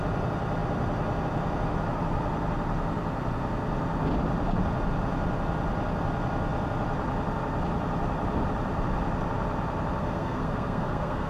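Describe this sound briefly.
A vehicle driving along, its engine and road noise steady throughout.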